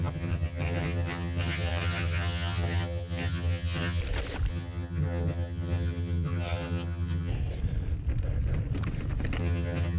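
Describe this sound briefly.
Mountain bike ridden downhill over rough rock slabs: a continuous rumble of wind buffeting the action-camera microphone, with frequent clicks and rattles from the tyres and bike over the rock.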